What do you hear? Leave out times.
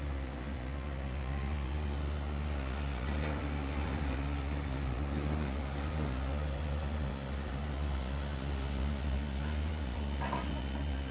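Construction-site machinery with excavators at work: a steady low diesel rumble.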